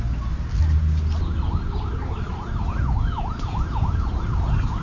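A siren or alarm wailing in a fast rise-and-fall, about three sweeps a second, starting about one and a half seconds in, over a low rumble.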